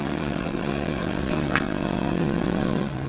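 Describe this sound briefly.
Yamaha WR250R's 250 cc single-cylinder four-stroke engine running under riding load, the engine note dropping off and picking up again several times as the throttle is eased and reopened.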